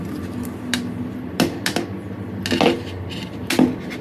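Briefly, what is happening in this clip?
Light clicks and knocks of iPhones being handled and set down on a tabletop: about half a dozen short knocks.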